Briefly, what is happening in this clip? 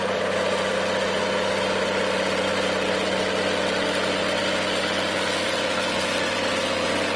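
Minneapolis-Moline G-1350 tractor engine idling at a steady speed.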